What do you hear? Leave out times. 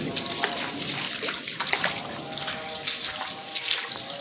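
Rainwater running in a shallow sheet along a flooded concrete lane: a steady rushing of water with many small splashes and drips. The flooding comes from standing rainwater that has no drainage to carry it off.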